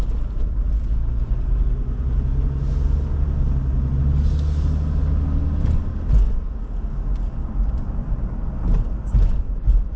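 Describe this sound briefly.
A car driving: steady engine and road rumble.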